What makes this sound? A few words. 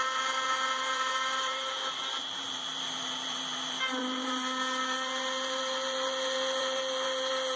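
CNC router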